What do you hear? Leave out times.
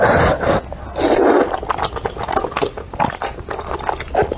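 Close-up eating sounds: wet chewing with crunches and small mouth clicks, broken by a few louder slurps of thick noodles and sauce.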